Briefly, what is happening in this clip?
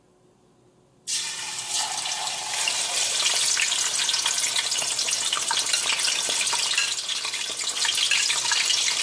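Pieces of tilapia frying in hot oil in a wok.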